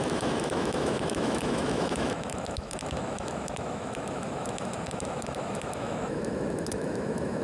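Wood campfire crackling, with sharp irregular pops over a steady hiss. About two and a half seconds in the hiss drops, while scattered pops carry on.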